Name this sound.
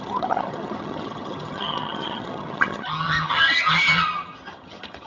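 goose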